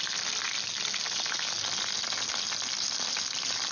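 Battered chicken pieces deep-frying in hot oil in a wok: a steady sizzle with dense crackling and popping, cut off abruptly at the end.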